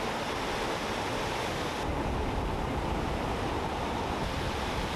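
Ocean surf breaking and washing through shallow water, a steady hiss of waves, with some wind on the microphone. The hiss dulls slightly about one and a half seconds in.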